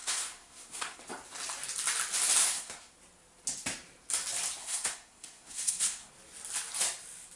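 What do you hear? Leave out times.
Hockey card packaging being handled and opened: a run of short crinkles, rustles and taps from the cardboard box, foil pack wrappers and stacks of cards.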